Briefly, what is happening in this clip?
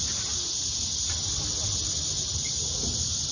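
Steady, high-pitched buzzing of a summer insect chorus, unchanging throughout, over a low rumble.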